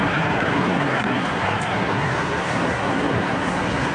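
Steady outdoor background rumble with no distinct events, only a few faint ticks.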